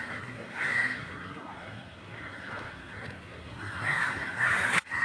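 Crows cawing: a few short, harsh caws, one near the start, another about half a second in, and two close together around three and a half to four and a half seconds in.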